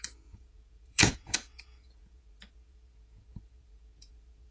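Sharp clicks of flex cable connectors being popped off the Realme 8s 5G's board with a plastic pry tool: two pairs of loud clicks in the first second and a half, then a few faint ticks.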